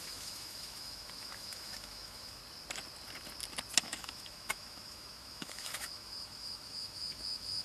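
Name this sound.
cricket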